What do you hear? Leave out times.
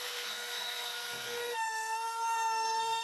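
Power tools working Baltic birch plywood in short clips.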